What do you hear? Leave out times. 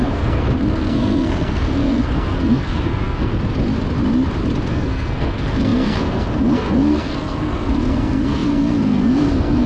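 Enduro dirt bike engine revving up and down again and again, heard close up from the rider's own camera.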